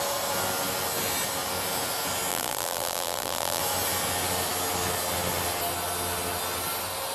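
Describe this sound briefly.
Plunge track saw on its guide rail cutting through a cabinet panel, with a dust extractor pulling through its hose.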